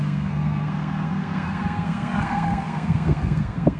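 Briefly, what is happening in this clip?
Stock car engines running as the cars lap the oval, a steady engine note that drifts a little in pitch.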